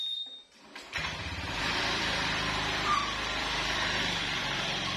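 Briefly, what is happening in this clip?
Motor scooter started up: a few clicks and short high beeps.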